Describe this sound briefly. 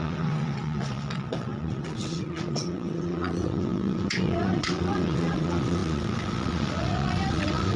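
A vehicle engine hums steadily in the background, with indistinct voices. A few sharp metallic clicks come from scooter CVT pulley parts being handled.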